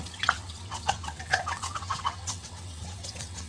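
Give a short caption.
Water splashing and dripping in a stainless-steel sink as fish are handled and rinsed by hand, with scattered sharp clicks and knocks.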